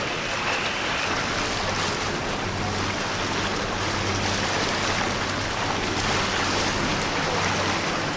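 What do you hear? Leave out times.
Wind and sea wash.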